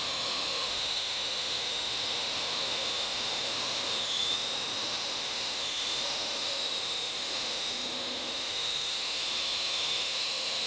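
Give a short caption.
Parrot AR.Drone quadcopter in flight: its four electric motors and propellers make a steady high whine that wavers a little in pitch as it hovers and moves about.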